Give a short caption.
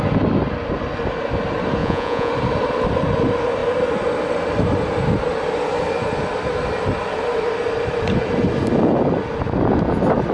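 LNER InterCity 225 train of Mk4 coaches running slowly past along the platform: a steady whine held throughout over a rumble of wheels on rail, with irregular knocks as the wheels pass over rail joints.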